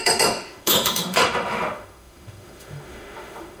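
Metal spoon clinking against a glass while muddling a cherry and sugar in its bottom: a quick run of ringing taps, then a second clatter about a second in.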